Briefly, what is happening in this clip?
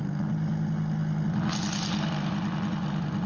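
A model radial engine on a large RC biplane, hand-started by flipping the propeller, catches almost at once and settles into a steady idle with the propeller turning.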